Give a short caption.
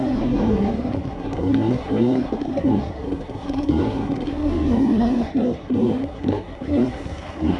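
Enduro motorcycle engine climbing a rocky trail, revving up and falling back over and over as the throttle is worked, with many short drops in power.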